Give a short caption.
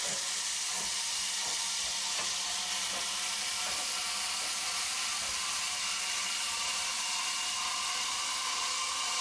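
Maunsell U class 2-6-0 steam locomotive hissing steadily as it comes to a stand.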